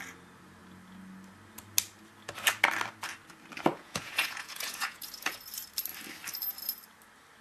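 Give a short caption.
A small brass Corbin padlock and homemade metal picks clicking and clinking as they are handled and laid on a table.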